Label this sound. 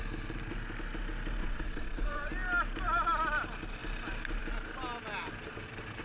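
motorcycle engine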